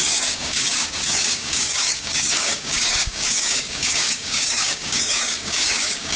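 Water jet cutting machine's high-pressure jet hissing as it cuts, pulsing in a steady rhythm about three times a second.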